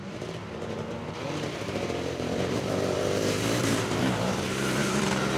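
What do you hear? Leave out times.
Vintage enduro dirt bike engines revving and rising and falling in pitch as bikes ride past one after another.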